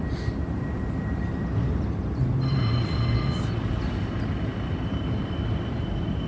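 A CAF Urbos 100 tram standing at a platform with a low, steady hum. About two and a half seconds in, a steady high-pitched electrical whine starts up and continues.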